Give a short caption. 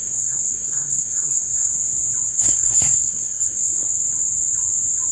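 Steady high-pitched drone of insects.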